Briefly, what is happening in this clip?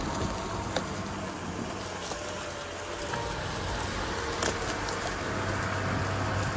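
Nissan Patrol Y60 4x4 with a BMW M57 diesel engine, running steadily.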